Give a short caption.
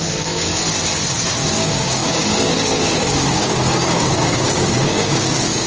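Mixed vegetables sizzling steadily in hot coconut oil in a pan, the sauté stage before they start to give up their water.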